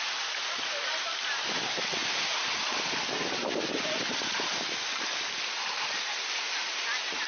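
Strong storm wind rushing steadily through trees, carrying leaves and debris. People's voices are heard faintly in the middle.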